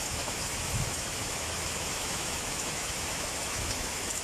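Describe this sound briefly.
Heavy rain falling steadily.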